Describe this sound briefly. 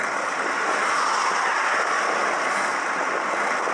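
Road traffic noise, steady and fairly loud.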